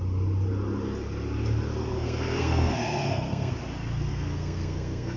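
A motor vehicle's engine passing by on the road: it grows louder, peaks about two and a half seconds in, then fades away.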